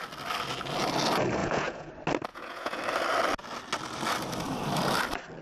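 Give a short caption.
Skateboard wheels rolling on concrete, with several sharp clacks of the board popping and landing during flatground tricks.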